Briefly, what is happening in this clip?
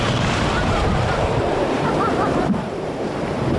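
Whitewater rushing and splashing along a canoe's hull as it runs a rapid, with wind buffeting the microphone.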